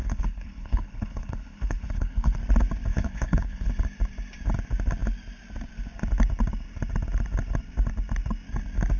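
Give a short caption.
Motorcycle riding slowly over a rough gravel track: a steady engine note under constant irregular knocks and rattles from the bike going over stones, with a heavy low rumble throughout.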